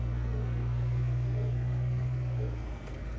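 Car engine heard from inside the cabin as the car drives slowly through deep snow: a loud, steady low hum that drops away briefly about two and a half seconds in, then comes back.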